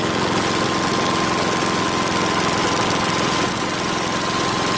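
Engine of a Mobile Dimension portable sawmill running steadily, with a steady whine over the even engine beat.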